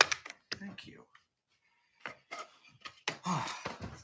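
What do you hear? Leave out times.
Senco 23-gauge pneumatic pin nailer firing pins into plywood box panels.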